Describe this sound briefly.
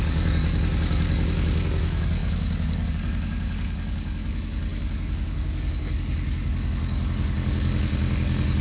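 Toyota 5S-FE 2.2-litre 16-valve inline-four idling steadily on its first run after an oil pump and timing belt job, with timing that checks out good and no leaks so far.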